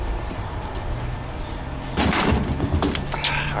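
A single loud thump or slam about two seconds in, over a low steady hum.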